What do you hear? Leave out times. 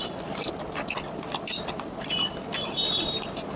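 Close-up eating sounds: wet squelching of fingers mixing rice into chicken curry, with chewing and lip smacks. Many short, sharp clicks and smacks come irregularly.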